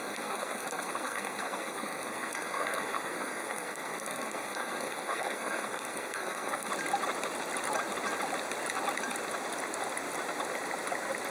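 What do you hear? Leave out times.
Underwater reef ambience heard through a camera's underwater housing: a steady hiss scattered with short sharp clicks and crackles.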